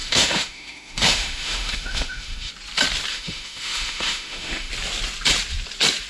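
Irregular sharp woody knocks, five of them, the loudest about half a second and a second in and two close together near the end, with rustling of branches and leaves between them.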